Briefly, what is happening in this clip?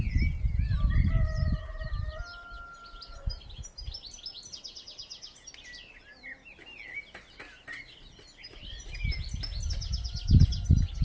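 Chickens clucking among many small birds chirping. Two spells of low rumble.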